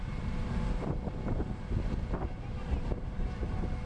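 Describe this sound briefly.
Twin Turbomeca Arriel turboshaft engines of an Airbus Helicopters AS365 N3 Dauphin running on the ground with the main rotor turning, during an engine ground run after maintenance. A steady turbine whine sits over a heavy low rumble.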